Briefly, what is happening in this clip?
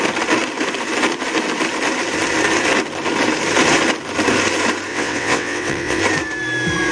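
A Blendtec blender running at speed, churning a milky ice-cream mix in its jar.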